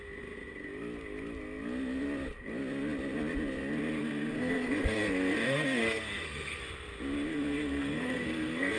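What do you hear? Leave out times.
Dirt bike engine revving up and down as it is ridden.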